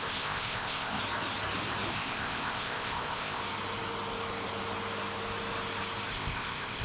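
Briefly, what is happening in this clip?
High-velocity pet dryer blowing air through its hose and nozzle, a steady rushing noise. It was switched on at its lowest setting.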